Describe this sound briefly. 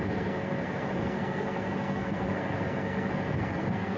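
Boatyard travel lift's engine running steadily as the hoist lowers a wooden motor cruiser in its slings into the water.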